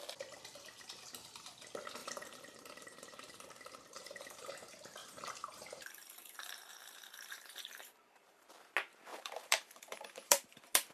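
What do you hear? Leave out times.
Dried gentian root pieces tipped from a crinkling plastic bag into a plastic bucket.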